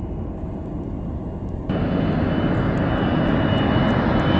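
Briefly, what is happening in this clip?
Airbus A320neo's turbofan engines on landing approach.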